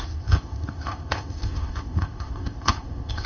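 Small plastic clicks and taps from an Aiwa portable cassette player being handled, with a sharper click near the end as its battery compartment door is worked open.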